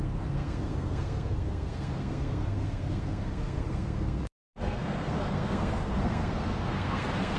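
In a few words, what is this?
wind and surf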